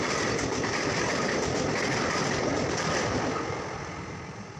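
Express train coaches running past at speed on the rails, with a steady rush of wheel and rail noise. The sound fades away over the last second and a half as the final coach draws off.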